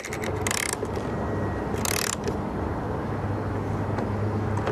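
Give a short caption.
Cordless screwdriver driving screws into a lawn mower's plastic air filter box.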